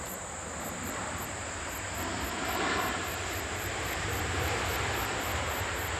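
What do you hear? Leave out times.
Boeing 737-800's CFM56 jet engines during landing and rollout.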